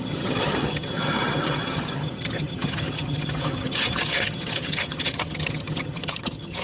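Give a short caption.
A kitchen knife cutting through long beans onto a wooden board: scattered sharp taps.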